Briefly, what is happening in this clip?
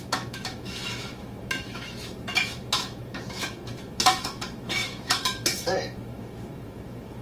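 A kitchen utensil scraping and clinking against the inside of a metal pan, scraping out the last of a thick cheese sauce.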